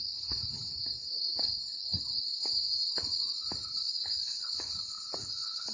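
A steady, high-pitched chorus of insects, loud and unbroken, with soft footsteps on a paved path about twice a second.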